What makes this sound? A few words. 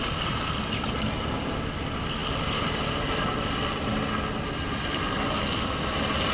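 waves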